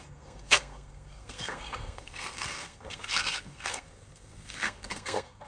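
Steel hand trowel sweeping back and forth over a wet concrete overlay, a series of irregular scraping swishes, with one sharp click just under half a second in.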